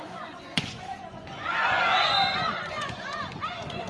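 A volleyball is struck once with a sharp slap about a second in. A crowd of spectators then breaks into loud shouting and cheering, loudest around the middle and fading toward the end, as the rally's point is won.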